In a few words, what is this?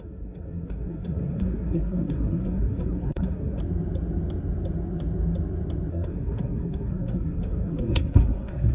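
car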